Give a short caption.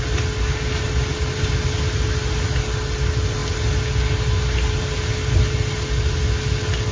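Grated zucchini sautéing in butter in a frying pan, with a steady soft sizzle as the liquid it has released cooks off, and a silicone spatula now and then stirring and tapping against the pan. A faint steady hum runs underneath.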